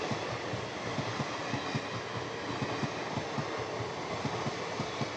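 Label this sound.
passenger train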